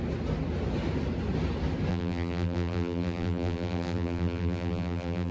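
Jammu Tawi Express passenger train running at speed over a steel truss bridge: a steady, loud rumble of wheels on rails with the rush of air at an open coach door, and a few faint clicks.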